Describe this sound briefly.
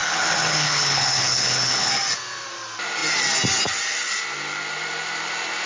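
Power tool cutting and shaping wood in several passes, its motor pitch wavering as it bites into the wood, with short pauses between passes.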